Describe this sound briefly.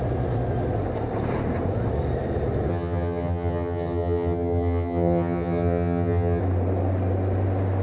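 Kawasaki Ninja 1000's inline-four engine running under way, heard from a helmet-mounted action camera over a steady low rumble.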